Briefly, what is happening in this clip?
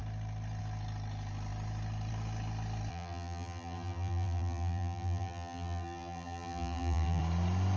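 Jeep Wrangler engine revving up and down under load as it drives off a tilted side-slope where the trail edge gave way.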